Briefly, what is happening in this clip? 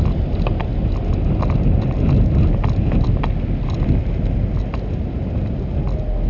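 Car driving slowly: a steady low rumble of road, tyre and engine noise, with a few faint clicks and rattles.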